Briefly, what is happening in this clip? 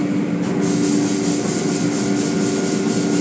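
Automatic tunnel car wash running: a steady mechanical hum from its motors, layered over a hiss of water spray and brushes.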